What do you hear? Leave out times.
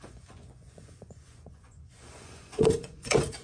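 Knocks and rattles from a ceiling bathroom exhaust fan's grille and housing being handled.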